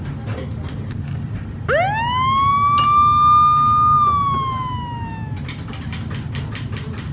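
A single whistle-like tone that rises sharply about two seconds in, holds steady for about two seconds, then slides slowly down and fades. Light clicks and a steady low hum run underneath.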